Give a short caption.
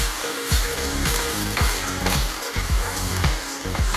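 Buckwheat noodles and chicken hearts bubbling and sizzling in a frying pan on a high gas flame as the extra water boils off, with a wooden spatula stirring and scraping through them.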